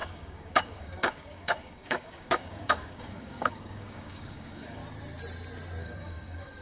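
Wooden mallet knocking on the back of a large curved cleaver to drive it through a catla fish's flesh and bone: about eight sharp knocks roughly half a second apart, stopping about three and a half seconds in. A short high-pitched tone sounds briefly near the end.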